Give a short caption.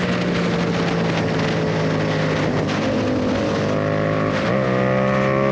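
Yamaha MT-07 parallel-twin engine running through a Mivv GP Pro carbon full exhaust system under way. Its pitch rises and falls over and over as the throttle is opened and closed.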